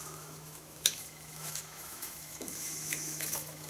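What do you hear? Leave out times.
Small screwdriver scraping and clicking against the metal gear and housing of a hedge trimmer gearbox while picking out old grease and the felt seal.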